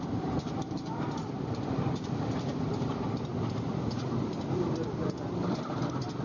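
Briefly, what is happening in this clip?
KAI CC206 diesel-electric locomotive running light at low speed, its diesel engine humming.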